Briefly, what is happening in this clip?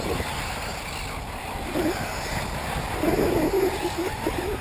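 Wind rumbling on the microphone, with faint, indistinct voices coming and going.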